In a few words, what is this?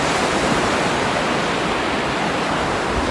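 ocean waves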